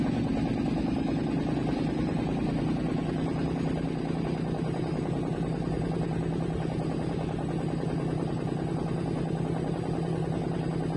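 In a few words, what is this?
engine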